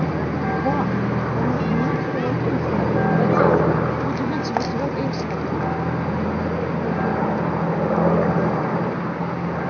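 Avro Lancaster bomber's four Rolls-Royce Merlin piston engines droning steadily as it flies past, with voices murmuring over it.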